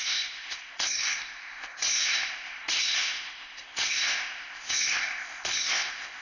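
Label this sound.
rifle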